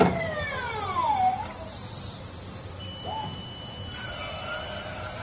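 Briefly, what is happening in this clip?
The electric hydraulic pump of a 24-volt Haulotte 5533A towable boom lift, running as the boom is lowered.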